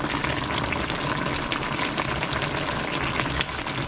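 Chicken adobo sauce simmering in a pan, a steady bubbling and sizzling crackle.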